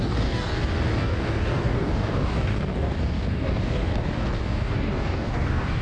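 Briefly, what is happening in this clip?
BMW F900XR motorcycle's parallel-twin engine running, its note rising and falling now and then, under a steady wind rush on the microphone.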